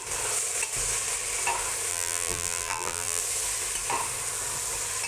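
Raw mutton sizzling in hot oil with fried onions in an aluminium pressure cooker while a metal spoon stirs it, scraping against the pot in irregular strokes over a steady frying hiss.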